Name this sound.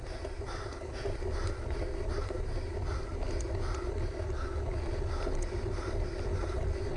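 wind noise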